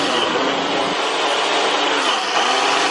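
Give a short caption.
Ninja blender running continuously, blending chopped ginger, lemon juice and a little water.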